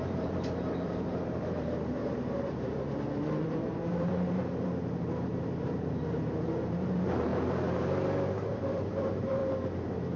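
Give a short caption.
Race car engine at racing speed, heard from inside its stripped, roll-caged cabin. Its pitch falls and rises several times as the revs drop and climb, over a steady rushing noise.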